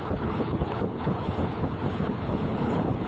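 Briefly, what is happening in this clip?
Running noise of a moving passenger train heard from an open carriage window: a steady low rumble from the wheels on the rails, mixed with wind buffeting the microphone.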